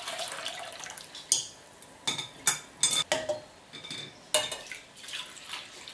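Hibiscus drink being poured from a glass jug through a steel mesh sieve into a glass bowl, splashing, then a series of sharp clinks of glass and metal as the jug is dipped back into the steel pot to scoop more.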